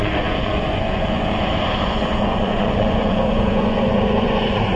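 Helicopter heard from a distance: a steady engine and rotor drone with a low hum that does not change.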